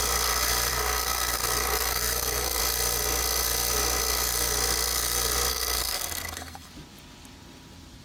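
Electric HVAC vacuum pump running steadily with a low hum and hiss while it evacuates a sealed jar. About five and a half seconds in it is switched off and falls quiet within half a second, with a small click, which isolates the jar so the vacuum can be watched for a leak rate.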